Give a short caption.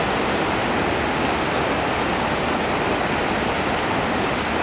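Steady rushing of a rocky mountain trout stream, water running over stones and riffles.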